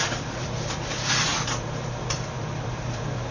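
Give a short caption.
Scattered knocks, bumps and short scrapes as a bathtub is pushed and settled down into a mortar bed, over a steady low hum.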